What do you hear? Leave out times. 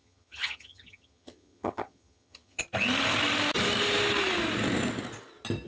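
Electric hand mixer running with its beaters whisking whipping cream in a glass bowl.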